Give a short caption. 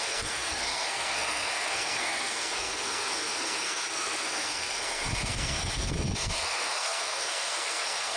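DCA AZE110 1200 W handheld stone cutter, a 13,000 rpm motor with a 110 mm blade, running free with no load: a loud, steady whir with a high whine.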